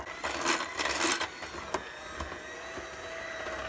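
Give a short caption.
KitchenAid electric hand mixer running with a steady motor whine, its beaters working flour into stiff cookie dough in a glass bowl. A few sharp clicks come as the beaters touch the glass.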